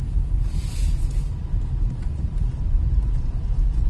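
Steady low rumble of a car's engine and tyres heard from inside the cabin while driving slowly on a snow-covered street, with a soft hiss in the first second or so.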